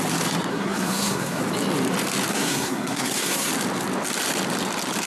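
Plastic trash bags rustling and crinkling as gloved hands rummage through them, with scattered crackles.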